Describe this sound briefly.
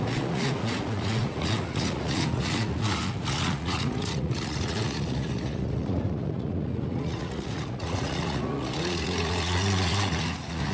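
Demolition-derby van engines revving hard again and again, their pitch climbing and falling, over a loud steady din.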